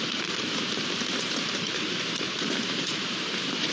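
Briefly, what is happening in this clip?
Steady outdoor night hiss with many light, irregular clicks and crackles scattered through it, like a soft patter.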